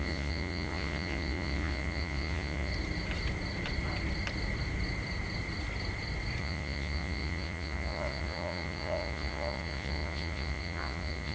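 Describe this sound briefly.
Insects trilling.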